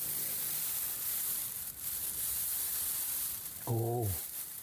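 Dry rice straw and grass rustling and crackling as hands part and press through it. About four seconds in, a brief low hum from a man's voice.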